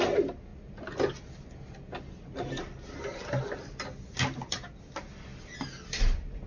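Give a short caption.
Electric sewing machine stitching a seam around a fabric mask.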